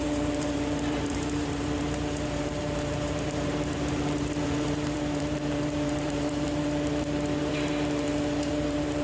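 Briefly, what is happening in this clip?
Stick-welding arc from a 1/8-inch 308 stainless electrode at 127 amps crackling and hissing steadily as a vertical-up bead is run, over a steady machine hum.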